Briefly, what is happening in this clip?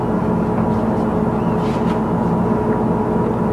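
Steady background hum made of several held tones.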